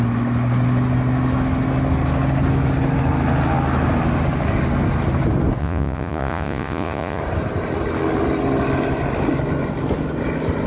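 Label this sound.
helicopter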